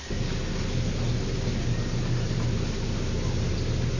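A steady low rumbling noise that starts abruptly about a third of a second in and holds without a break.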